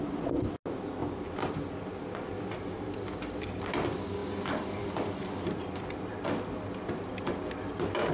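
Cats playing on a carpeted cat tree: scattered soft bumps, scuffles and scratches of paws and bodies against the plush and sisal, with the loudest cluster of bumps near the end.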